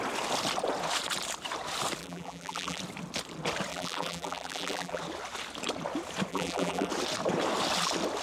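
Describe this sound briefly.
A person wading through water, sloshing and splashing irregularly with each step.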